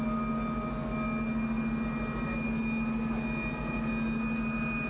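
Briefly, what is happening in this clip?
Hydraulic deck machinery whining as the stern A-frame swings out and the EZ net is lowered.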